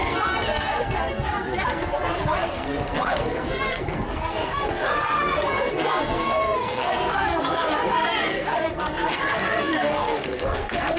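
Several high voices chattering and calling out at once, overlapping throughout, as players chatter around a fastpitch softball diamond. One sharp knock about three and a half seconds in.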